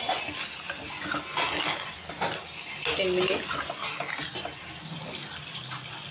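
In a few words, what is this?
stirring pot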